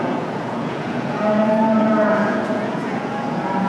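A goat bleating: one long call about one and a half seconds in, then another starting near the end, over the steady murmur of an arena crowd.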